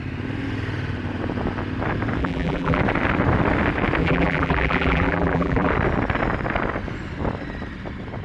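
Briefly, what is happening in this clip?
Motorcycle engine running at low speed in slow traffic. Several louder stretches of rushing wind noise on the microphone come and go.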